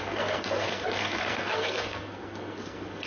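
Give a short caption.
Scissors snipping open a plastic food packet.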